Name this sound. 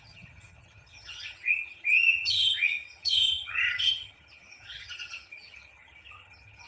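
songbird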